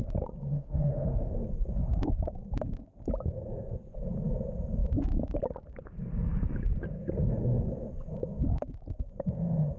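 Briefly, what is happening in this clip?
Muffled underwater sound of a submerged camera: low rumbling and gurgling of moving water, with many scattered sharp clicks and knocks.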